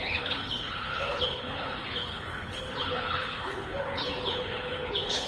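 Wild birds calling around a seed feeder: short high chirps that drop in pitch come several times a second over a steady background of other birdsong.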